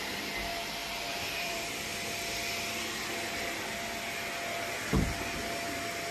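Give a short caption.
Carpet steam-cleaning (hot water extraction) machine running with its vacuum pulling through the wand: a steady roar with a constant high whine. A few dull thumps sound over it.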